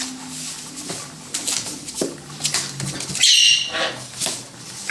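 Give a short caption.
Poodle puppy play-fighting.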